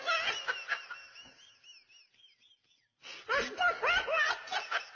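High-pitched laughing in short repeated pulses that trails off, then another burst of laughter after a pause of about a second.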